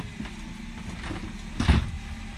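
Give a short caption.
Dennis Elite 6 refuse lorry running at the kerb with a steady low engine hum while its Terberg OmniDEKA lift works, with a few sharp knocks.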